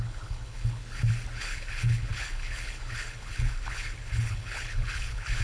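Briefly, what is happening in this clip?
Shallow seawater sloshing and splashing as someone wades and drags a mesh net bag through it, with irregular low thumps throughout.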